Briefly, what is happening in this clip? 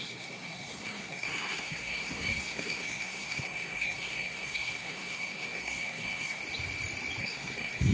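Steady high-pitched insect chirring from crickets or cicadas, at two constant pitches.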